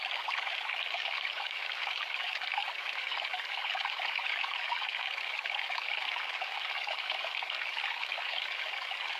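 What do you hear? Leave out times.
A thin stream of water pouring off a rock bank and splashing steadily into a shallow creek pool, with the creek trickling over stones around it.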